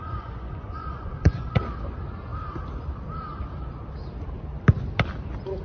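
Sharp thuds of a soccer ball being struck and handled during goalkeeper drills, in two pairs about a third of a second apart, one pair near the middle and one near the end. Behind them, a faint call repeats at an even pace through the first half, like a crow cawing.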